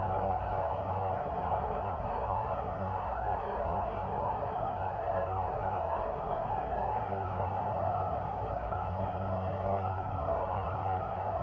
Birštonas, Lithuania, the dam contact
Geophones on metallic parts of the small dam. Drone.
Kauno apskritis, Lietuva, 19 June 2022